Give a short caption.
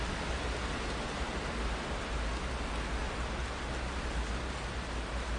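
Steady rain falling: an even, unbroken hiss with a low rumble underneath.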